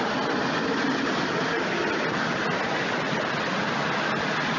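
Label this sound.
surf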